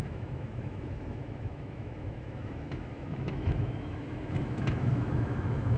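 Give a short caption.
Low rumble of a car driving on city streets, the engine and tyres swelling and easing with speed, with a few faint knocks from the road surface.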